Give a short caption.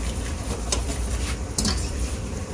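Wire whisk stirring a sauce in a stainless steel saucepan, with a few sharp clinks of the whisk against the pan over a steady low hum.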